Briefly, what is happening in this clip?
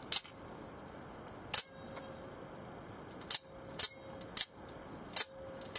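Scarab out-the-front automatic knife's spring-driven blade snapping out and back through the handle as the thumb slider is worked.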